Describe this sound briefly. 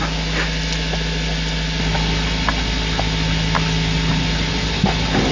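Liquid nitrogen semen storage tank being opened: four short scraping, knocking strokes of the neck plug and lid being handled, over a steady low hum.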